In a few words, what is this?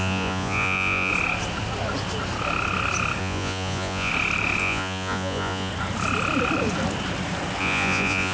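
animal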